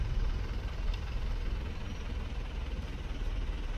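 Safari bus engine running steadily at low revs as the bus crawls along behind a tiger.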